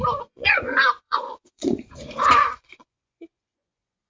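Six-week-old Dalmatian puppies yelping and whining: about four short, high, wavering cries over the first three seconds.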